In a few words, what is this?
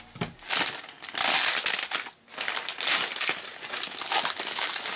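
plastic wrap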